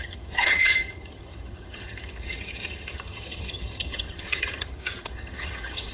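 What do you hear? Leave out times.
Kitchen handling sounds: scattered clacks and knocks of a hand-held lemon squeezer, utensils and glassware on the counter as lemon halves are pressed, with a few short rustling scrapes in between.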